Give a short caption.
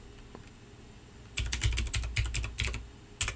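Typing on a computer keyboard.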